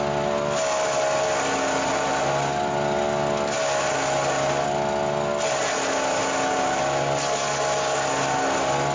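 Haecksler compact wood chipper running at full speed while conifer branches are fed into it. Its engine drone is steady and dips slightly under load, and a shredding hiss comes and goes every couple of seconds as each armful is chipped.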